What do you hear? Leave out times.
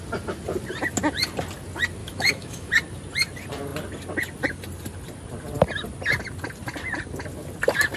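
Young ducks calling with short high peeps in scattered bursts.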